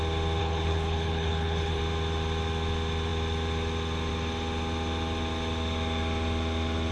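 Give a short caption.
Cessna 172SP in flight, heard from inside the cabin: its four-cylinder Lycoming engine and propeller make a steady, deep drone.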